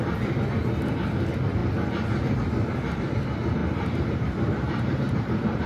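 Steady rumble of a small trackless ride-on train rolling over a smooth floor.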